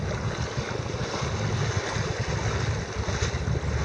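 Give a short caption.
Wind buffeting the microphone with a steady, gusting low rumble, over the wash and splash of choppy water around a boat.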